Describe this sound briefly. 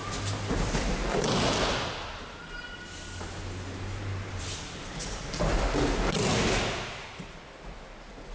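Repeated thuds of aikido partners being thrown and landing in breakfalls on tatami mats.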